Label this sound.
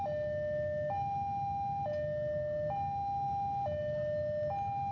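crossing alarm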